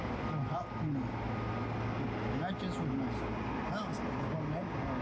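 A man talking outdoors, his voice partly buried under loud, steady background noise that lasts the whole time.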